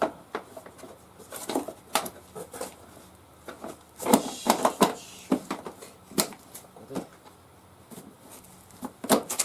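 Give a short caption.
Plastic step trim panel on a Toyota Alphard's sliding-door opening being pressed and knocked into its clips, a run of sharp clicks and knocks.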